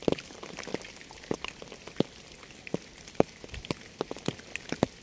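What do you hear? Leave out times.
Rain falling steadily, with a continuous hiss and many distinct drops striking a surface close by.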